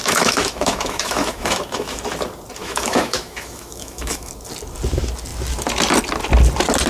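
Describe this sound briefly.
Fidget toys being handled: irregular crinkling, rustling and clicking of plastic in short clusters with brief pauses.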